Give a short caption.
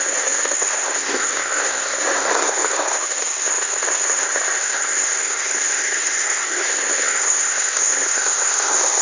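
Heavy rain falling steadily, pattering on an umbrella overhead in a dense hiss of drops, with a steady high-pitched insect chorus above it. No thunder is heard.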